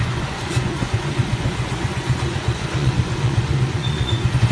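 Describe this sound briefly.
Motorcycle engine of a tricycle (motorcycle with sidecar) running while under way, a steady low pulsing note.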